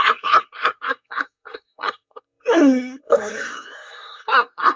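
A man laughing hard: a quick run of short breathy bursts of laughter, about three or four a second, then louder, higher-pitched wheezing laughter in the second half.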